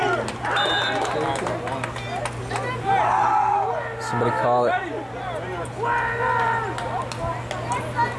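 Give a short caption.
Indistinct voices at a football game: scattered talk and calls from people around the field.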